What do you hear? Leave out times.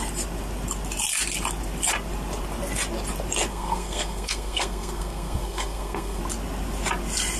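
Close-up mouth sounds of a person chewing crab roe and meat, with scattered small crunches and sharp clicks.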